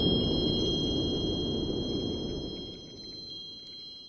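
Chimes tinkling: high, clear tones struck one after another and left ringing, over a low rushing noise that slowly fades away.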